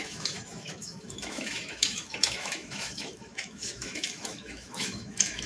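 Close-up eating sounds: wet chewing and lip smacks, mixed with the light scraping of fingers working rice on a steel plate, in irregular short clicks.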